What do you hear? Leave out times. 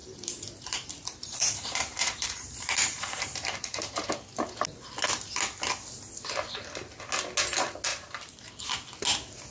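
Two kittens eating dry cat kibble, a faint, irregular run of small crisp crunches and clicks as they chew.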